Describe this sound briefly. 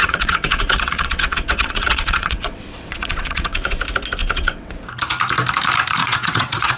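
Fast typing on tactile clicky mechanical keyboard switches.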